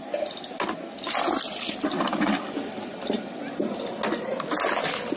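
Wet clay slurry being scooped and slopped with a metal pan: a string of irregular wet slaps and splashes.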